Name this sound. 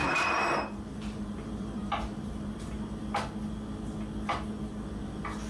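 knife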